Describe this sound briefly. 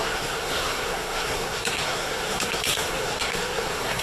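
Typing on the Toshiba SPARC LT AS1000 laptop's keyboard.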